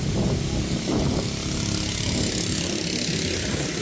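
An engine running steadily: a low hum with a rumble underneath.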